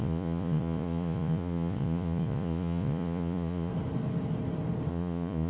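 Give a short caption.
MAN NG313 articulated bus's D2866 LUH turbocharged horizontal inline-six diesel idling at a stop, with the high whine of its hydraulic cooling fan.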